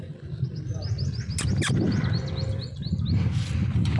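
A small bird chirping in a quick run of short, high notes, about five a second, with two sharp clicks about halfway through.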